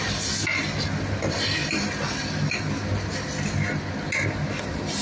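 A spoon stirring thick brinjal gravy in a stainless steel pot, with a few light clinks of the spoon against the side of the pot.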